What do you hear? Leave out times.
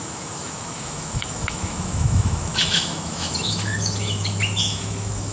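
Steady high insect drone, like crickets.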